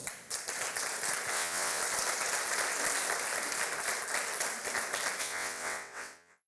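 Audience applauding, a dense patter of many hands clapping that cuts off abruptly about six seconds in.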